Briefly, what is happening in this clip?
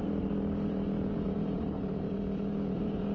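Yamaha WR250 dirt bike engine running steadily under way on a rough trail.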